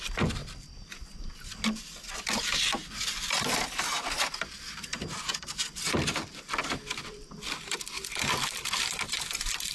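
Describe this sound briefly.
Bamboo poles knocking and clattering against each other, with scraping and rubbing, as a crosspiece is laid on a bamboo raft and lashed down with cord. The knocks come irregularly, a few of them louder.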